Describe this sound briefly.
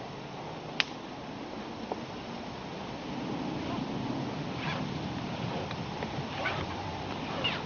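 Climbing gear being handled while a lineman's belt is taken off: a few sharp metal clicks.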